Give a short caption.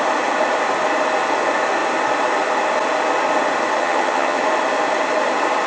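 Electric heat gun running steadily, blowing hot air to shrink heat-shrink tubing over a motor lead.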